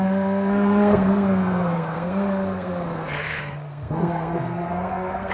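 Rally car engine fading into the distance after passing at speed, its revs dropping and rising again as it changes gear down the stage. About four seconds in, an engine note rises again and then holds steady.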